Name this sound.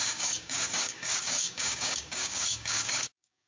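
scraping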